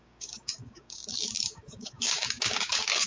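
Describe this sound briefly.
Shiny plastic wrapping being picked and peeled off a Mini Brands surprise ball: scattered clicks and crackles.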